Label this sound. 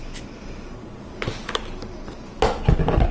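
water pouring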